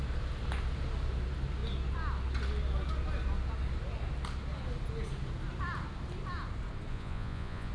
北大公園, Hsinchu City - in the park
in the park, birds, A group of old people playing croquet on the green space, wind, Binaural recordings, Sony PCM D100+ Soundman OKM II